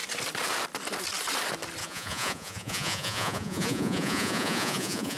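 Snowshoe steps crunching through deep snow, irregular, roughly two a second. From about three and a half seconds in, a louder rushing noise joins them.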